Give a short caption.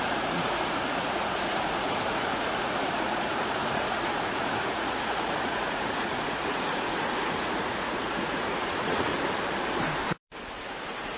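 Steady rush of a fast, high-running stream pouring through whitewater rapids.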